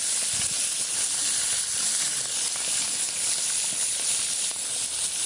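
Whole tilapia deep-frying in a pan of hot oil over a wood fire: a steady, even sizzle. It cuts off suddenly near the end.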